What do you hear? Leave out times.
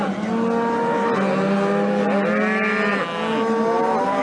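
A herd of cows and calves bawling without pause. Many moos overlap at different pitches, some low and held, others rising and falling.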